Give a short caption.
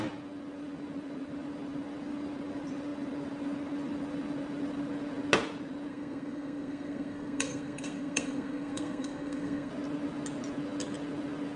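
A steady low hum from a running motor or appliance.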